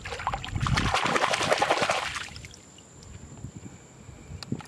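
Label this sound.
water splashing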